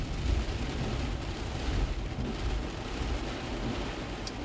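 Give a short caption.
Heavy rain pounding on a car's windshield and roof, heard from inside the cabin as a dense, steady hiss over a continuous low rumble.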